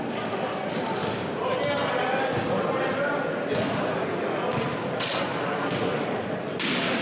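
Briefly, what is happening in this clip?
Indistinct chatter of several people talking at once.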